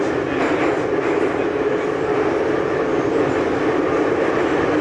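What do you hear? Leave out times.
Saint Petersburg metro train heard from inside the carriage, running with a steady loud rumble of wheels and rails and occasional clacks over rail joints.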